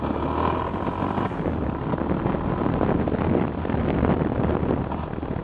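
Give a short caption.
Yamaha XT660R's single-cylinder four-stroke engine running under way at road speed, heard from on board.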